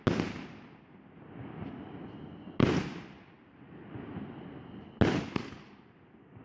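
Gold Brocade Bash 200-gram firework cake firing aerial shots: sharp bursting bangs about every two and a half seconds, two close together near the end, with a hiss between them.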